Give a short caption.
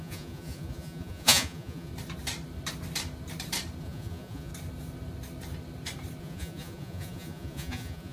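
Metal tool scraping and knocking irregularly against the metal mixing bowl of a lab mixer while it is being cleaned out.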